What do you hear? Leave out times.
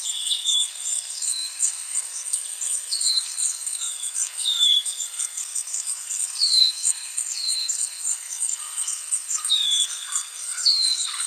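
Countryside ambience: crickets trilling steadily in a high, fast pulse.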